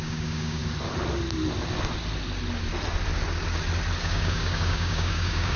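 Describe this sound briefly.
Pickup truck engine running as the truck approaches up a snowy road, growing louder as it passes close by.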